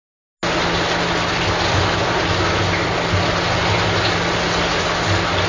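A dishwasher running mid-cycle: a steady rushing, rain-like water noise with a low hum under it, starting abruptly after a brief silence less than a second in.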